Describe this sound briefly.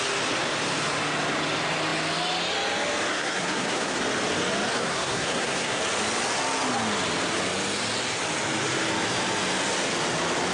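Busy city road traffic.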